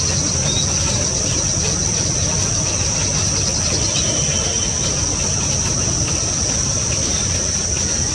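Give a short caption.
Insects shrilling in one steady, unbroken high-pitched drone, over a low background rumble. A few faint, short bird chirps come through now and then.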